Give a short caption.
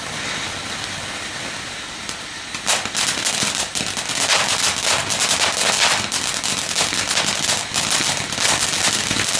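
Garden firework fountain spraying sparks with a steady hiss.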